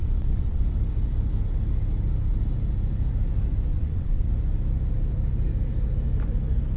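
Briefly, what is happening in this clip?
Steady low rumble of a harbour ferry under way, heard from its open deck: the engine drone mixed with wind and water noise.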